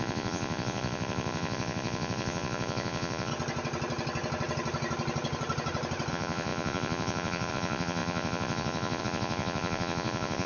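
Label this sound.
boat engine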